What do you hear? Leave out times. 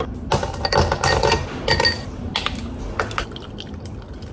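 Ice cubes clinking against a cut-glass tumbler as they are handled and a drink is stirred over them.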